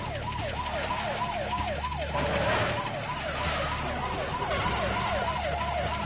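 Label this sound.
police siren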